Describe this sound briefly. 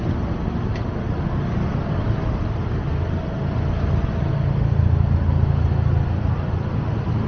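Motorcycle engine running under the rider, its pitch rising and falling as it speeds up and slows in city traffic, with the noise of surrounding cars and motorbikes.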